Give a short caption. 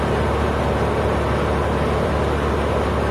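Cessna 152's four-cylinder Lycoming engine and propeller drone steadily, heard from inside the cockpit.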